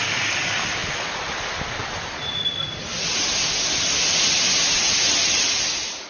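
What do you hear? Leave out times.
Water rushing through the opened spillway gates of the Jurala dam, a steady, loud rush of water.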